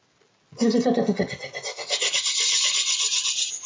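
A burst of rapid machine-gun fire, a fast rattle of about ten shots a second, starting about a second in and lasting about three seconds.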